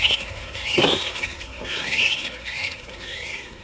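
Electric motor and drivetrain of a 4x4 Granite RC monster truck whining, rising and falling in pitch over and over as the throttle is worked. There is a thump about a second in.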